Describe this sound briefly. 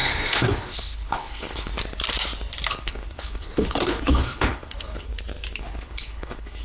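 Rustling with scattered clicks and knocks from someone moving and handling things close to a desk microphone, including putting on a pair of glasses.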